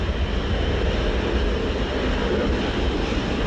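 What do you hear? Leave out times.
Twin GE90 jet engines of a KLM Boeing 777-200 on take-off: a heavy, steady rumble with a thin high whine over it, slowly fading.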